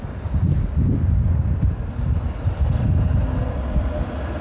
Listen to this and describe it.
Soundscapes > Urban
A tram passing the recorder in a roundabout. The sound of the tram accelerating can be heard. Recorded on a Samsung Galaxy A54 5G. The recording was made during a windy and rainy afternoon in Tampere.